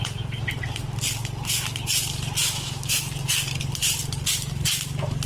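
Dry leaves being swept and rustled with a stick broom in short, irregular swishes, about two a second, over a low steady hum.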